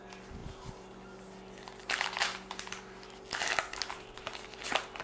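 Crinkling and tearing of a baseball card pack's wrapper as it is ripped open by hand, in a run of bursts starting about one and a half seconds in.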